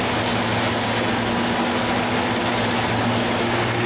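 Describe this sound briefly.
Cockpit noise of a de Havilland Canada DHC-6 Twin Otter's two PT6A turboprop engines and propellers on approach: a loud, steady drone with rushing air.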